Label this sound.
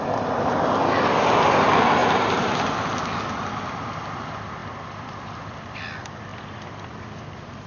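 tugboat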